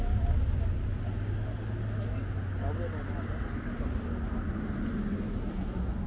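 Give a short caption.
Downtown street ambience.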